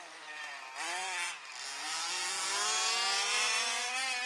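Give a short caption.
Two gas-powered large-scale RC race cars with small two-stroke engines, revving up and easing off through the turns as they lap.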